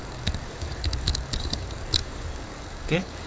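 Computer keyboard keys clicking as a password is typed, a handful of short sharp keystrokes over a low steady hum.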